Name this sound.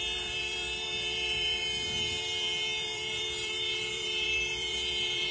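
car horn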